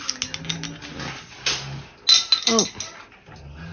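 A dog vocalizing in the background, with one sharp, loud bark a little past two seconds in, and faint clicks of handling before it.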